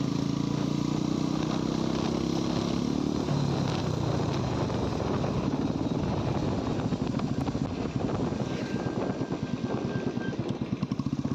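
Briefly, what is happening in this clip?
Motorcycle engine running at road speed.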